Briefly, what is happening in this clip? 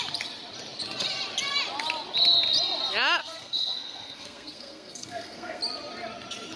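Sneakers squeaking on a hardwood gym floor and a basketball bouncing.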